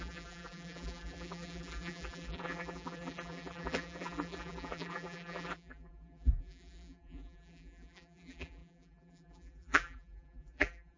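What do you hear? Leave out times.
Soft tofu stew boiling in a clay pot, a steady bubbling, with knocks and clicks from a wooden spoon stirring in the pot.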